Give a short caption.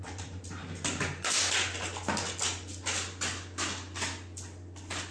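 A Labrador's claws clicking and scraping on a polished stone floor as it walks and climbs onto a sofa, with knocks from the hard plastic toy in its mouth.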